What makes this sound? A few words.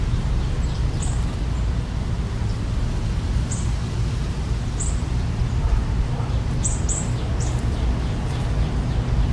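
cardinal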